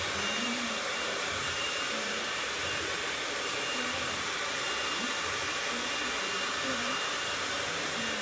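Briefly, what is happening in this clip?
Steady whooshing noise of a running blower motor, such as a salon hair dryer, with a faint high whine held throughout.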